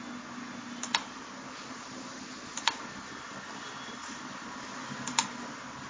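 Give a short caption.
Computer mouse clicks.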